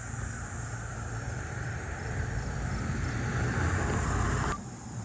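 Insects buzzing steadily over a low rumble of road traffic that grows louder and cuts off abruptly about four and a half seconds in.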